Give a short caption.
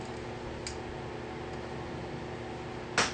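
A few sharp metal clinks and a scrape.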